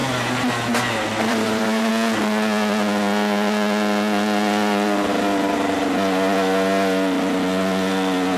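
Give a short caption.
KTM EXC 125 two-stroke single-cylinder engine pulling the bike along, heard from the rider's seat.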